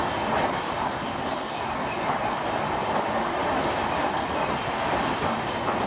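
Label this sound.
passing train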